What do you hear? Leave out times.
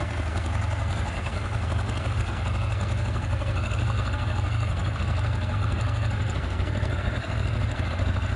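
Small outboard motor on a sailboat's stern running steadily in gear, its propeller churning the water.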